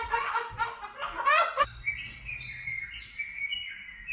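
A person laughing in short pulses, which cuts off sharply about two seconds in. Then come high bird chirps and tweets, played through a television's speakers from a bird video.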